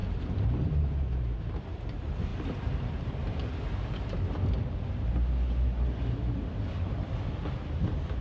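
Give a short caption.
Motorboat engine running as the boat manoeuvres in choppy water, with water churning along the hull and wind buffeting the microphone. The low rumble swells a few times.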